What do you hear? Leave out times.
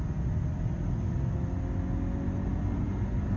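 Inside the cabin of a 1994 Toyota Celica GT-Four Group A Rallye on the move: a heavy low rumble of engine and road noise, with a faint engine note slowly rising in pitch as the car picks up speed.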